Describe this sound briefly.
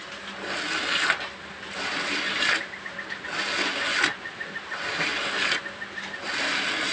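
Hand-milking.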